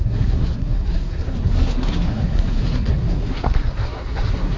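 Pickup truck driving over a rough dirt road: a steady low rumble of engine and tyres, with occasional stones clicking under the wheels.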